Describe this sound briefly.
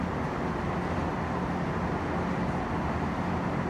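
Steady low rumble of a paint booth's ventilation fans.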